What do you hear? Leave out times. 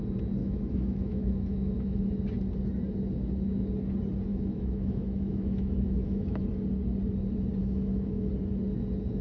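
Cabin noise inside a taxiing Airbus A320neo: the CFM LEAP-1A turbofans running at taxi power, giving a steady drone with a constant low hum over a rumble from the wheels, with a few faint clicks.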